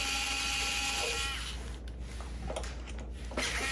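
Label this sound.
electric screwdriver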